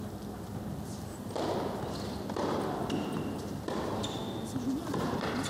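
Tennis rally: a tennis ball being struck and bouncing, sharp pops about a second apart, five in all starting about one and a half seconds in. Short high squeaks of players' shoes on the court come between the hits.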